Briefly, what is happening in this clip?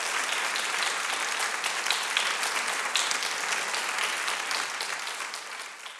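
Seated audience applauding steadily after a speech.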